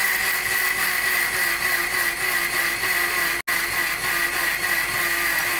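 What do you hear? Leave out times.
Electric mixer grinder (mixie) running, blending chopped mango with a loud, steady whine.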